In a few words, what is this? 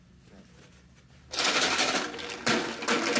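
plastic bottle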